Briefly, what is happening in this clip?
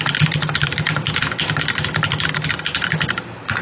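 Fast, continuous typing on an Amano V3 prototype mechanical keyboard: full aluminum case with burger mount, 2023 Nixie switches lubed on the stem, and GMK keycaps. A dense run of keystrokes is broken by a few short pauses.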